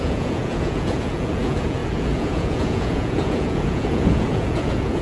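R142 subway car running steadily between stations, a constant low rumble of wheels on the rails and car body noise heard from inside the car.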